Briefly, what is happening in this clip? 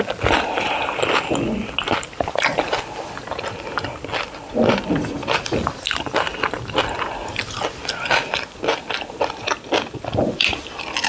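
Pani puri being eaten close to the microphone: crisp puri shells crunching between the teeth, with chewing, in many irregular bites.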